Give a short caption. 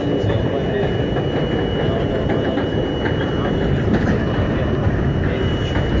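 R42 subway train running on elevated track, heard from inside the front car: a steady rumble and rattle of wheels on rails, with a steady high-pitched tone over it.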